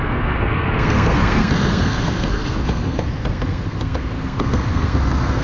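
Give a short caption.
Motorcycle in slow town traffic.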